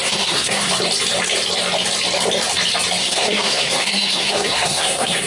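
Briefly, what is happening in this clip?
Water falling into a bucket already holding water.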